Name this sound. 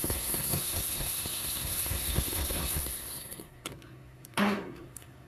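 cordless ratchet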